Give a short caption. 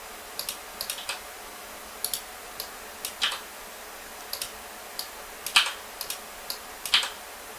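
Scattered computer mouse clicks at irregular intervals, over a steady background hiss.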